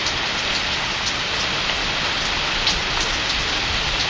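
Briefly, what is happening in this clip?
Heavy rain falling in a steady hiss.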